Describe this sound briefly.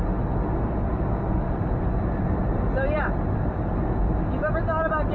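Steady drone of a semi truck's engine and tyre noise heard inside the cab while cruising on the highway.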